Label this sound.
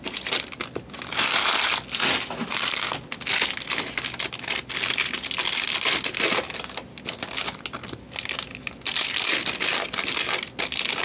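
card pack wrapper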